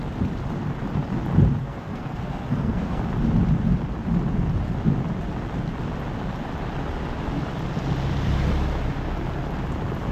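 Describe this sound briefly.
Heavy rain falling steadily.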